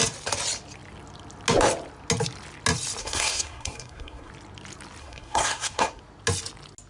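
A metal spoon stirring cooked shell pasta in a metal pot, with irregular scrapes and clinks of the spoon against the pot. The loudest clink comes about one and a half seconds in.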